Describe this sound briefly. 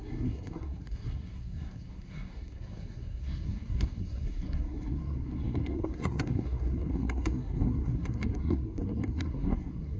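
Cyclocross bicycle ridden over rough ground.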